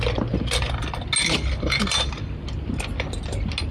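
Metal rope-rescue hardware clinking and jangling as it is handled: a string of light clicks, with one louder ringing clink a little over a second in.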